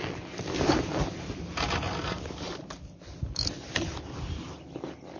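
Spinning reel being cranked, its gears giving an uneven mechanical whirring and clicking, with a short sharp scrape about three and a half seconds in.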